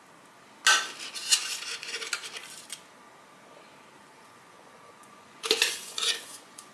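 Metal spoon scraping and clinking against a baking tin while spreading biscuit crumbs, in two bouts: one about half a second in lasting a couple of seconds, another about five and a half seconds in.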